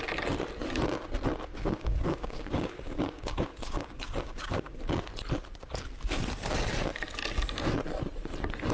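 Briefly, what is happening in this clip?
Crunching and chewing of a block of refrozen shaved buckwheat ice, a dense run of sharp crackling crunches that continues throughout.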